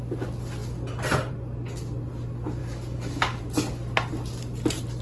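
A few faint clicks and knocks of kitchen utensils over a steady low hum, as a spoon is fetched.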